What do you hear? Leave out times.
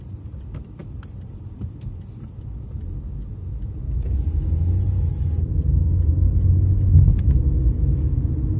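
Car engine and road rumble heard from inside the cabin, low and quiet while creeping along.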